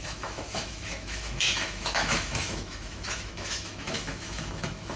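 A sheet of paper rustling and crackling as it is handled and opened, in a few short crackles; the loudest comes about one and a half seconds in.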